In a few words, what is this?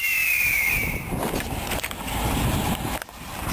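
camera handling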